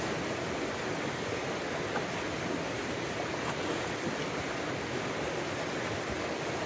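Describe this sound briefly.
Creek rapid rushing steadily: a continuous wash of whitewater over rocks.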